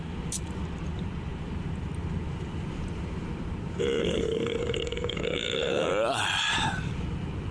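A man yawning aloud from about three and a half seconds in, for nearly three seconds: a long held note that bends upward near its end. Under it runs the steady low drone of a truck's engine and tyres, heard inside the cab at motorway speed.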